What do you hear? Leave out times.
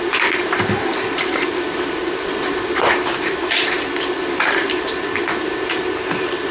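Plastic snack wrappers rustling and crinkling as they are opened by hand.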